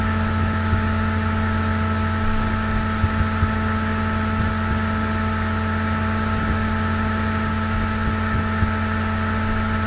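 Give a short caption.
Steady electrical mains hum: a low drone with several fixed overtones that never changes.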